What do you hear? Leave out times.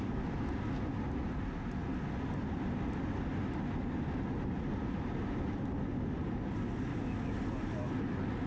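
Wind and road noise rushing over a bike-mounted action camera's microphone while riding at race speed in a pack of cyclists: a loud, steady low rumble.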